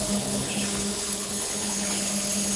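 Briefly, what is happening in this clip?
Five-axis CNC router running, its spindle giving a steady hum while it machines a block held in a vise.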